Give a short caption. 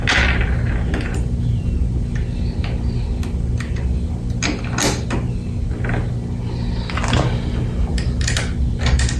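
Scattered small clicks and taps of metal on hard plastic as a bent steel L bracket and a bolt and nut are fitted into a plastic truck bed liner.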